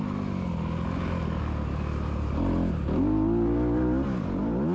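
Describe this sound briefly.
Dirt bike engine heard from on board while riding a motocross track, revving up and down as the throttle is opened and closed.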